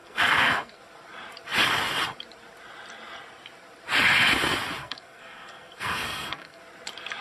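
A man blowing four short puffs of breath onto the electret microphone of a sound-controlled LED lamp kit, to set off its LEDs. The third puff is the longest.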